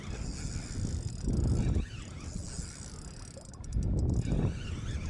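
Spinning reel being cranked while the lure is caught on rocks, with a quick run of clicks about three and a half seconds in. Underneath are the steady rush of river water and low rumbling gusts on the microphone.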